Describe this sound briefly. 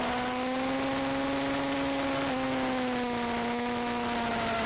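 Honda CBR929RR Fireblade's inline-four engine at race pace on track.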